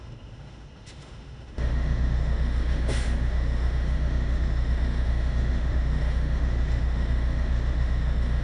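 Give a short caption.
Mini excavator's diesel engine running steadily at close range.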